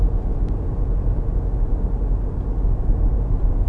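Steady low road-and-tyre rumble with the hum of a 2.0-litre four-cylinder turbodiesel inside the cabin of a 2015 BMW 520d saloon cruising along. The ride is smooth, with no knocks or wheel-balance vibration.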